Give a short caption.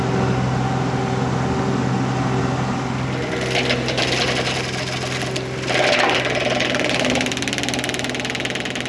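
John Deere 250 skid steer's diesel engine running with its hydraulic brush cutter spinning.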